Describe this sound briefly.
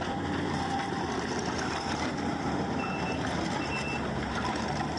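Takeuchi TL8 compact track loader's diesel engine running steadily as the machine works its bucket and drives across gravel.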